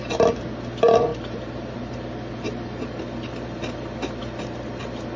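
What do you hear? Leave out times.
A Shiba Inu licking the inside of a thin plastic cup, its tongue lapping with small clicks while the cup rubs and scrapes on the floor.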